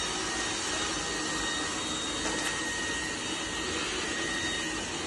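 Tikom L9000 robot vacuum running steadily at its low suction setting: an even whirring hum with a faint high whine.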